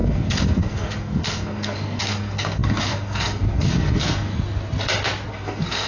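Repeated sharp clacks and clicks of xiangqi pieces on a wooden board and chess-clock buttons, about two a second, with a few dull thumps near the start and around the middle over a steady low hum.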